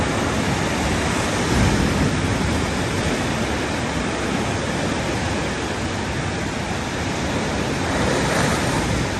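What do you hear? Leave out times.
Ocean surf washing over a flat sandstone rock platform.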